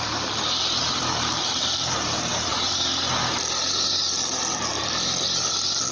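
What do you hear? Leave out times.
Brush cutter engine running steadily at cutting speed, its spinning head hissing loudly through short dry grass.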